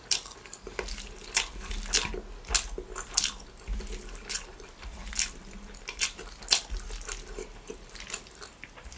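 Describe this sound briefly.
Fingers squeezing and mixing gravy-soaked parotta on a banana leaf, with chewing.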